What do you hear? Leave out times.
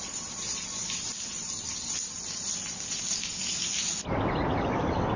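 Water from a garden hose spraying onto a tiled floor and plants: a steady hiss with splashing.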